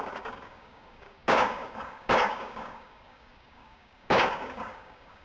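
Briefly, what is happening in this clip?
Six gunshots, each a sharp crack with a short echo.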